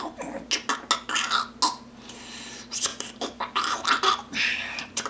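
A man breathing unsteadily while choked up and near tears: irregular short sniffs, sharp breaths and mouth noises, with no words.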